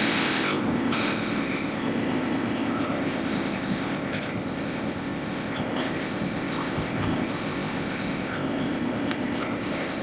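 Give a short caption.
Milling machine spindle running with a steady hum while a twist drill cuts a bolt hole through a metal driveshaft flange.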